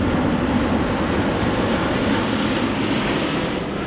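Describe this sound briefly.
Jet airliner coming in to land, its engine noise swelling from a distant rumble to a loud peak as it passes.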